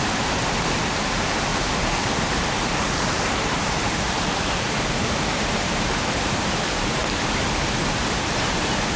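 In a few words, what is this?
noise and knocks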